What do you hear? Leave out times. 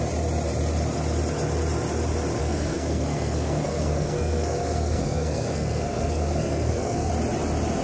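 Wheat thresher running at full work: a loud, steady mechanical drone with a deep engine hum underneath.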